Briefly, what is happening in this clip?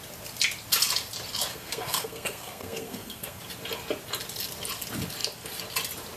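Close-miked eating.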